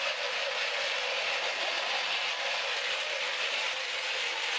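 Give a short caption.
Industrial meat grinder running while it grinds meat: a steady, even machine noise that holds without pause or change.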